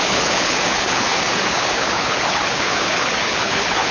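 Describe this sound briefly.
Jet fountain spraying and splashing into its basin.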